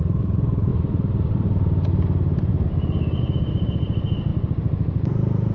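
Yamaha Aerox 155 scooter's single-cylinder engine running under the rider, heard from the rider's seat. The engine note eases and turns uneven about half a second in, then picks up again strongly about four and a half seconds in. A faint thin high tone sounds briefly in the middle.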